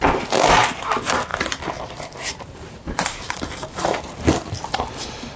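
Velcro straps being ripped open and pressed shut and the fabric of a collapsible softbox rustling as an LED panel is strapped into its back. It comes as a series of short rips and scuffs, the loudest about half a second in.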